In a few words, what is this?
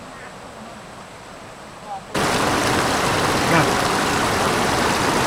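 river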